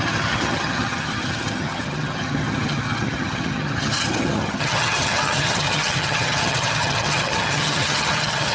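Stovetop cooking noise as blueberry jam cooks in a saucepan and is stirred with a wooden spatula: a steady noise with a single knock about four seconds in. The noise gets louder about four and a half seconds in and cuts off abruptly near the end.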